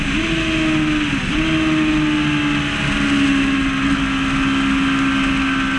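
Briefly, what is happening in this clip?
Yamaha R6 (5EB) 600cc inline-four sportbike engine at track speed.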